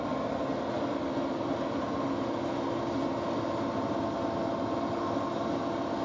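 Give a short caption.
Claas Lexion combine harvester at work: a steady drone from its diesel engine and threshing machinery.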